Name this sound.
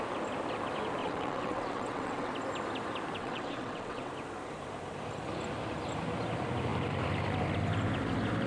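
outdoor ambience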